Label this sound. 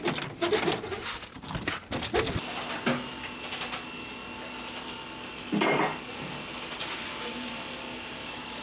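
dishes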